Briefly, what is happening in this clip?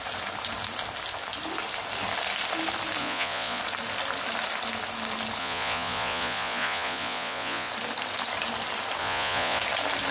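Breadcrumb-coated potato and poha patties sizzling and crackling in hot oil in a pan.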